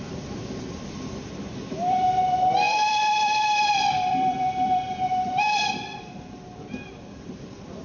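Steam whistle of the class 52 steam locomotive 52 7596 sounding one long blast of about four seconds, its pitch stepping up slightly just after it starts and swelling briefly before it stops. The train's rumble runs underneath before the blast begins.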